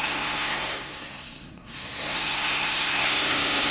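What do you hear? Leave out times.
Hand-held electric drill boring through a clamped 5160 steel knife blank, running in two bursts.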